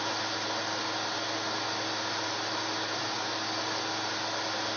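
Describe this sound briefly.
A film projector running: a steady motor-and-fan whir with a constant low hum, unchanging.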